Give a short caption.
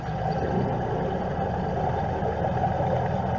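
Outboard motors of a group of motorized inflatable boats running on the river.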